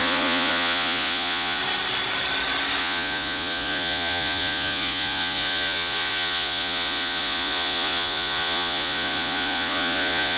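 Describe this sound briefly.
450-size electric RC helicopter hovering: a steady high-pitched motor whine over the rotor buzz, shifting in pitch and loudness as it is manoeuvred.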